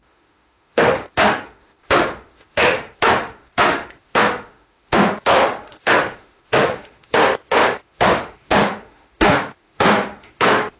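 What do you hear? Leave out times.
Heavy meat cleaver chopping through a sheep's head on a wooden cutting board.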